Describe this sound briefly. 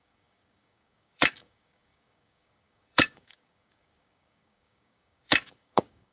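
SIG Sauer P320 CO2 blowback air pistol firing .177 pellets: six sharp shots.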